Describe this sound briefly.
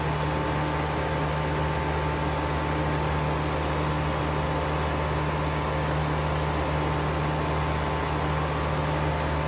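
Outdoor unit of a 2019 American Standard Odyssey commercial heat pump running steadily in cooling mode, its compressor and condenser fans making a constant hum with a faint steady high tone over the rush of air.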